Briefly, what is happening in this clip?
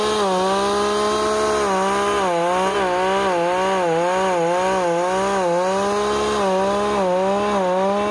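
Two-stroke brush cutter engine running fast and driving a drill bit through its flexible shaft into an oak log. The engine's pitch dips and recovers again and again as the bit bores hole after hole.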